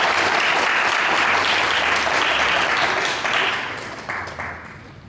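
Audience applauding, loud at first and then dying away about four to five seconds in.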